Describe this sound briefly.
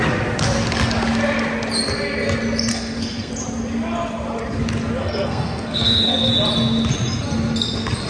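Basketball game sounds in a large gym: a ball bouncing on the hardwood court, short high sneaker squeaks and indistinct calls from the players, over a steady low hum.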